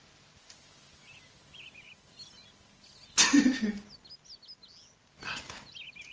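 Birds chirping faintly, broken about three seconds in by one loud, sudden burst from a person's voice, like a sneeze or sharp exclamation. A shorter, breathier burst follows near the end.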